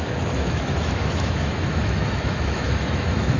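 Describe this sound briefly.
ST48 diesel shunting locomotive running as it hauls a train of hopper wagons past, growing steadily louder, with the wagons' wheels rolling on the rails behind it.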